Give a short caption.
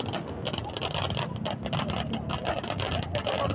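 Firework fountains hissing and crackling, a dense, rapid run of small pops without a break.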